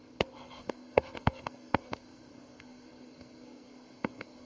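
Pen stylus tapping and clicking on a tablet screen while handwriting letters. There is a quick run of sharp ticks over about two seconds, then two more near the end, over a faint steady hum.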